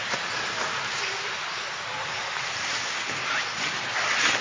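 Outdoor jungle ambience: irregular rustling and crackling, like movement through dry leaves, over a steady high insect hum. The crackles grow busier toward the end, loudest about four and a half seconds in.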